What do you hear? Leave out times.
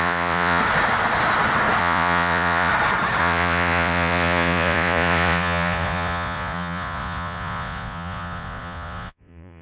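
Pakistan Railways GEU-40 diesel-electric locomotive and its passenger coaches passing at high speed.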